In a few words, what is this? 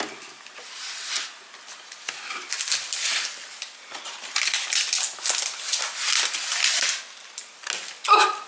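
plastic wrap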